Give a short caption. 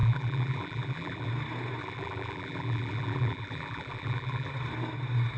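Open-wheel dirt race car engine running hard at racing speed, heard onboard close to the car. Its level swells and eases repeatedly as the throttle is lifted and reapplied through the turns.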